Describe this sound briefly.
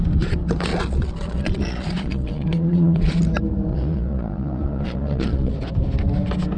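Camera handling noise as the camera is moved about under the car: many short scrapes, rubs and knocks at irregular intervals, over a steady low hum.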